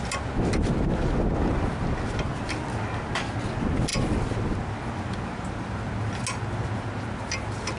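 C-clamp being screwed in by hand against an old brake pad, forcing the brake caliper piston back into its bore so the caliper will fit over new, thicker front pads. The turning gives a low rubbing rumble with about five sharp clicks spread irregularly.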